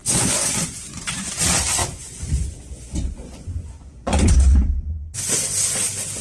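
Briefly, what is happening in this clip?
Household objects being handled: a string of rustles, knocks and thumps.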